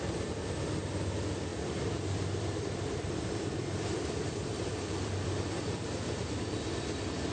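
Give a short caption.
Norfolk Southern freight train's diesel locomotives running with a steady low rumble as they approach.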